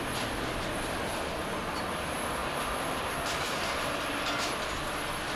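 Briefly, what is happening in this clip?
Jet airliner engines at takeoff thrust: a steady roar from a twin-engine jet climbing away after takeoff.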